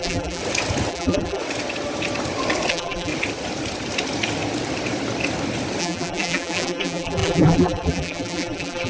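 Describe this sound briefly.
Cyclone wind and rain.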